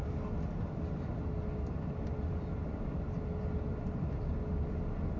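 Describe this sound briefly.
Airbus A380 cabin noise while taxiing: a steady low rumble of the engines at taxi power, with a faint steady hum.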